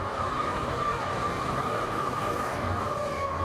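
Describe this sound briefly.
A Class 66 diesel-electric freight locomotive with a two-stroke V12 EMD engine works hard under acceleration.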